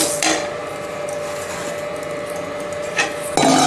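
Dry raw rice grains being stirred and scraped around a metal kadai with a steel spoon while it is dry-roasted. There are a couple of short scrapes near the start and a longer, louder scrape near the end, over a faint steady hum.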